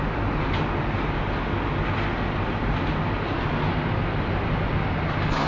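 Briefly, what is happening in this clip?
Powder coating booth's extraction running with a steady noise and low hum, under the hiss of air from a hand-held powder spray gun.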